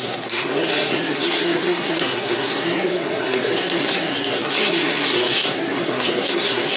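A large kitchen knife cutting through a shark head on a wet wooden board: irregular short scraping and squelching strokes of the blade, over a steady background hum.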